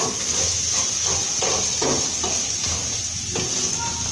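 Beef fry sizzling in a metal pot while a wooden spoon stirs it, with a scrape every half second or so over a steady hiss of frying.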